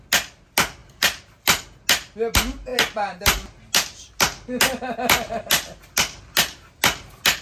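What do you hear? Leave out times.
Sledgehammer and hand hammer taking turns on a red-hot axe head on an anvil during hand forging.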